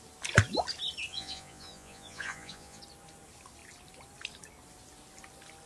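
A single small plop into water about half a second in, rising quickly in pitch, followed by a few faint bird chirps. A faint steady hum runs underneath.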